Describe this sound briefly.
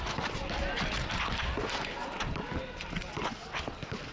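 A basketball is dribbled on an outdoor hard court, making repeated sharp, irregular bounces. Players' running footsteps and voices are mixed in.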